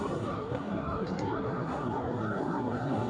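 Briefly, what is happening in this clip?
Tram picking up speed.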